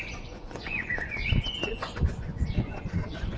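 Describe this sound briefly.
Wild birds singing in the forest: several short, high warbling phrases.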